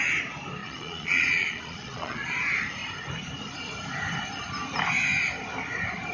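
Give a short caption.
A bird calling over and over.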